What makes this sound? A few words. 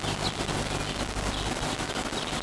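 videodisc playback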